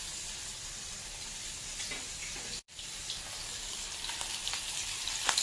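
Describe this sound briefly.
Two pieces of hilsa fish sizzling steadily in hot oil in a wok, a light fry before the fish is mashed into bharta.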